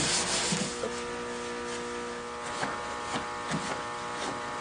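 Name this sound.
rubbing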